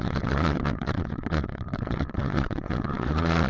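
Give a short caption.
Dirt bike engine running very loud and close, the throttle opening and closing as the bike is ridden around a dirt track.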